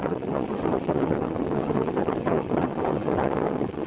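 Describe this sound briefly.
Wind rushing over the camera's microphone from a moving passenger train, mixed with the steady rumble and rapid clatter of the coaches running over the track.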